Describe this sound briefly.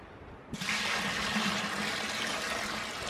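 Water pouring from a jug into plastic buckets of barley seed to cover it for soaking.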